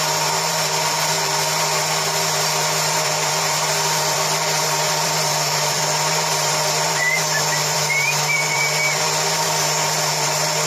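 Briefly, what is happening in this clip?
Flexible-shaft rotary tool (Dremel-type) running steadily with a brass wire brush working over an aluminium engine casing, cleaning it up for polishing.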